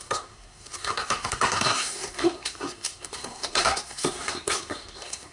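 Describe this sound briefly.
Close-miked ASMR eating of a frozen red ice block: a few loud crunching bites among a steady run of sharp crunchy chewing clicks.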